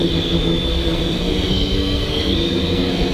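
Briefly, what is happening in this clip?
DJI Flame Wheel F450 quadcopter's four electric motors and propellers whining in flight, heard from the camera on board. The high whine wavers up and down as the motors change speed, over a steady low rumble.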